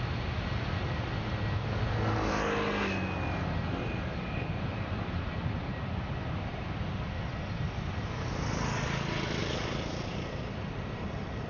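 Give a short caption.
Jet engines of a Boeing 767-300 airliner running as it rolls out on the runway after landing, spoilers up: a loud, steady rush of engine and rolling noise.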